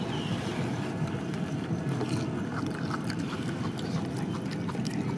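Steady outdoor background noise, a low even rumble and hiss, with a faint steady hum and a few soft clicks.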